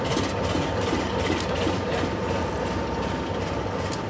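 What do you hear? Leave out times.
Heritage diesel locomotive idling at the head of the train, a steady engine drone with a faint held whine over it.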